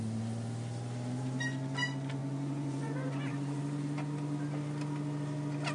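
Scania P410 XT truck's diesel engine running steadily at idle, its pitch creeping slowly upward. A few light clicks come about one and a half seconds in and again near the end.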